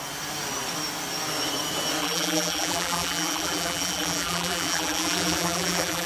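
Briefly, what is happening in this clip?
Electric octocopter's eight motors and propellers whirring as it lifts off and hovers with a payload bottle slung beneath.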